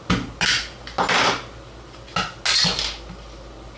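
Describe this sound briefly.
Flat metal pry tool levering the plastic end cap off a pen-type multimeter.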